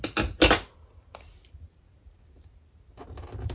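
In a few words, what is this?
scissors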